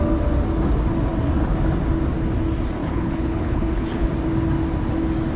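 Steady low rumble of a moving vehicle, with a faint humming tone over it.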